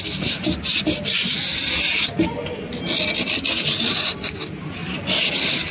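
Steel knife blade scraping across a wet slab of soft white shale stone, shaving off thin curls of stone in a string of uneven strokes, one longer drawn-out scrape in the first half.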